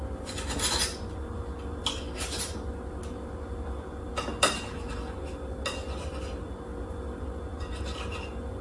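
Knife and fork cutting through baked eggplant, scraping against the plate in a handful of short strokes, with a sharper clink of metal on the plate about four and a half seconds in.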